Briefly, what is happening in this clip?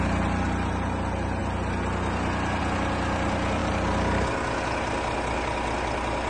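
Renault T 460 truck's diesel engine idling steadily.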